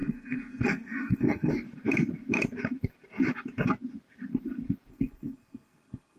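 Handling noise on a helmet-mounted GoPro as the helmet is put on a child and fastened: a dense run of knocks and rustling for about four seconds, then a few scattered taps.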